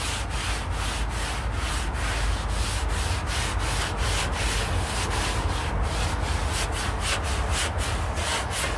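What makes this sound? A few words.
rubbing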